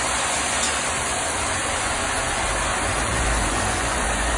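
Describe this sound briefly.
Peddinghaus ABCM1250 beam coping machine running with a steady low hum and an even hiss.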